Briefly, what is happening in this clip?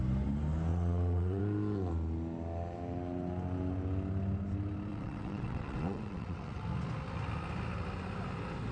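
Car engines revving and accelerating as lowered cars pull away one after another.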